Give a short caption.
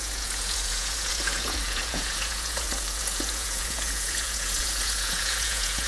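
A hot pan of shrimp in a thick sauce sizzling softly after the flame is off, a steady quiet hiss.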